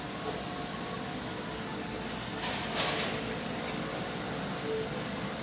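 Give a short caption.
Tenpin bowling: a ball is rolled down the lane and crashes into the pins.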